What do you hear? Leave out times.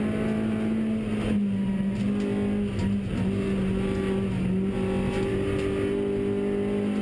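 Honda Civic Type R EP3's 2.0-litre four-cylinder engine heard from inside the cabin, running hard at high revs. Its pitch climbs slowly and dips briefly several times.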